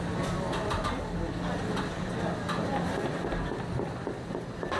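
Kitchen knife chopping through sundae (Korean blood sausage) onto a plastic cutting board: a quick run of knocks, about three or four a second, starting in the second half, over steady background noise.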